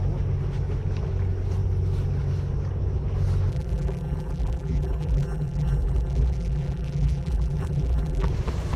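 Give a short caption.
Steady low rumble of a boat's engine running offshore.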